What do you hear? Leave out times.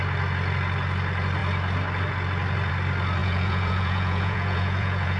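Heavy diesel engines of a JCB backhoe loader and a farm tractor running steadily at low revs, a constant deep engine note with a few brief swells.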